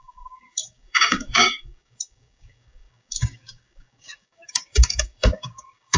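Computer keyboard keys being typed in short irregular clicks, with two louder strokes about a second in and a quick run of keystrokes near the end.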